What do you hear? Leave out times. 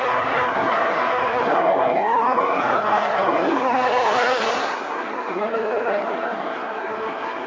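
Ford Mustang Shelby GT500's supercharged 5.2-litre V8 running under load.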